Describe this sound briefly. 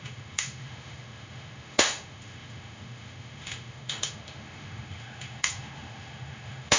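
Air rifle being handled: a series of sharp metallic clicks from its action.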